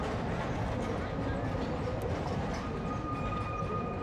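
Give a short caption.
Narrow-gauge steam train of the Frisco Silver Dollar Line.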